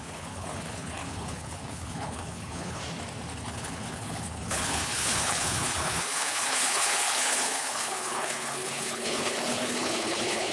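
Two drag-racing V8s, a Fox-body Ford Mustang and a Corvette, idle on the starting line. About five seconds in they launch together with a sudden surge of engine and tyre noise, and their engines climb in pitch as they accelerate down the track.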